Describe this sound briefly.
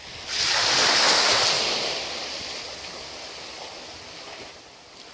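Small waves breaking and washing up a sandy beach, each one swelling to a hiss and fading away.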